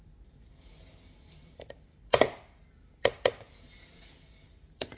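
A spatula knocking sharply against the rim of a bowl to shake off softened butter: a double knock about two seconds in, two more a second later, and a quick run of three near the end, with faint scraping between.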